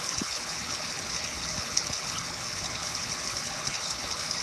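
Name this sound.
water splashing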